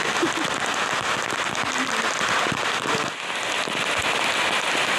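Heavy, steady rain falling, with many drops pattering close to the microphone. The sound dips briefly about three seconds in.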